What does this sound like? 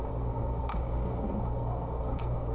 Sound effects > Objects / House appliances
A Kodak M4 Instamatic movie camera locking and unlocking.